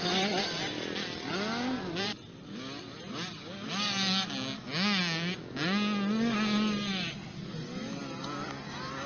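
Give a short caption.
Small youth motocross bikes racing on a dirt track, their engines revving up and down as the riders work the throttle through the turns.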